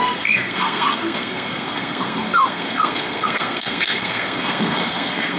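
West Highland white terrier puppy whimpering in a few short, high squeaks. A quick run of sharp clicks comes about halfway through.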